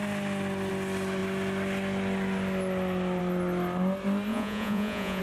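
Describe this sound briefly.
Car engine held at high revs while the rear tyres spin and squeal in a drift.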